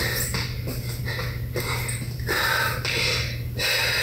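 A person breathing hard from exertion, with several short, sharp exhales and one longer breath about two and a half seconds in, over a steady low hum.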